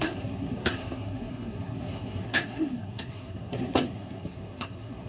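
Metal cooking utensil clinking and scraping against a wok in irregular sharp knocks, about one every half second to a second, over a steady low hum.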